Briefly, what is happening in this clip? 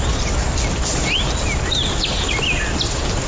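Steady rain falling, with scattered short chirps of small songbirds.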